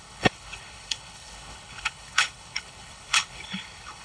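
Plastic CD jewel case being handled and snapped shut: a few light clicks and taps, with two sharp plastic clacks about a second apart in the middle.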